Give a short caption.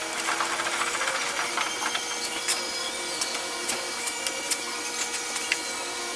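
Combination belt-and-disc sander running free with a steady motor hum, with scattered light clicks and brief faint touches as a rough-cut nav light lens is worked at it.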